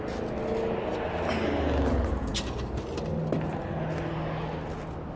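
A vehicle passing by, its sound swelling and then falling away in pitch over a couple of seconds. A few light knocks come through, with one sharp click about three and a half seconds in, followed by a steady low hum.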